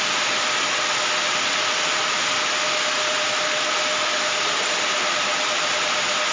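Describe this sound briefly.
A machine running steadily in a workshop: an even, unchanging hiss with a steady mid-pitched whine through it.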